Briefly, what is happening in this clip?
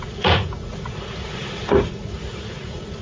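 Scattered wooden knocks and clicks from a hinged birch-plywood arm, jointed with steel door hinges, being moved by hand: about seven separate taps.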